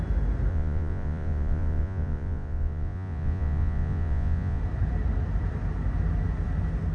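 Passenger ship KM Lawit under way at sea: a steady rumbling noise of the ship and rushing air, with wind buffeting the microphone.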